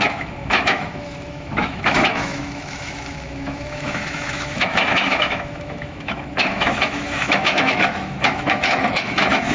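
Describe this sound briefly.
An excavator running steadily under load while its bucket chops and crushes an oil palm trunk into chips: a continuous engine tone under many rapid cracks and crunches of splintering wood.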